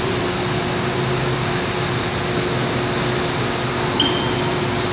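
Water pouring and splashing steadily from spouts into a shallow pool, with a faint steady hum underneath. A brief sharp sound stands out about four seconds in.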